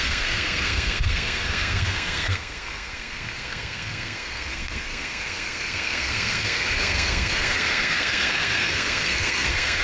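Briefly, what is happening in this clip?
Whitewater of a class V rapid rushing and foaming around a kayak, with splashes and short low thumps as the boat and paddle hit the water.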